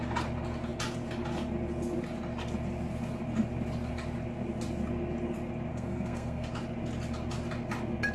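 A spatula scraping and tapping against a mixing bowl, with short light scrapes and clicks scattered throughout, over a steady appliance hum.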